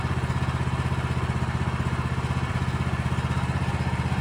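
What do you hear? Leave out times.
The small gasoline engine on a Woodland Mills HM130MAX portable bandsaw mill running at a steady speed.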